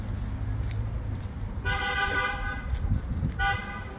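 A car horn honks twice: a held honk of about a second starting about two seconds in, then a short honk near the end, over a low steady rumble of street traffic.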